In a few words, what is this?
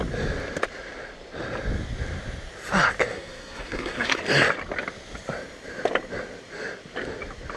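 breathing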